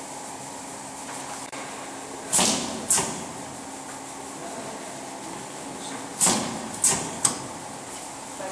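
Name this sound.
laminating machine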